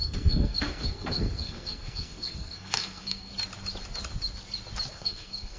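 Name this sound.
duckling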